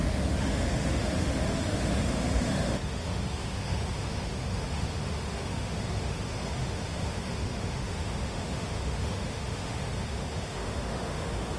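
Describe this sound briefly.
Little Qualicum Falls in heavy flow: a steady, loud roar of water pouring into a rocky gorge.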